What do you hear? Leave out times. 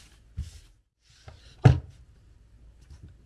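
Cardboard pieces being handled and worked by hand: scattered rustles, scrapes and small clicks.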